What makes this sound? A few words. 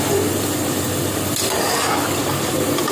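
deep frying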